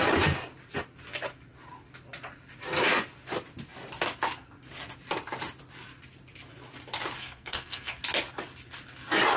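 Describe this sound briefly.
A puppy chewing a plastic water bottle.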